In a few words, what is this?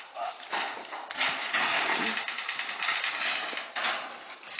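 deer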